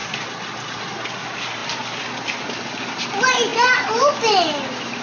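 A young child's high voice: a short vocal outburst with no clear words, beginning about three and a half seconds in and lasting about a second and a half, its pitch falling at the end.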